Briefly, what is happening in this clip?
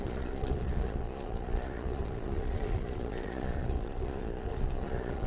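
Wind rushing and buffeting on the camera microphone of a moving bicycle, over the steady rolling noise of its tyres on an asphalt street.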